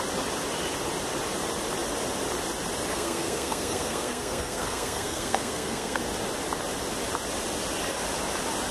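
Fast stream rushing over rocks: a steady, even rush of water.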